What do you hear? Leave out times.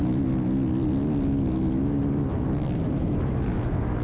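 Racing enduro motorcycle engine at hard throttle, heard close up from an onboard camera, its revs rising and falling continually as the rider accelerates and backs off.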